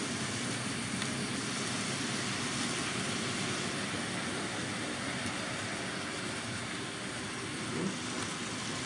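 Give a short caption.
Steady running noise of model trains on a layout, with a few faint clicks.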